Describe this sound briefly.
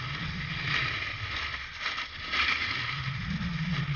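Snowboard sliding and carving over packed snow, the edge scraping, with wind buffeting the camera microphone.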